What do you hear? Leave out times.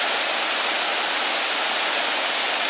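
Water fountain splashing: a steady, unbroken wash of falling water that does not change.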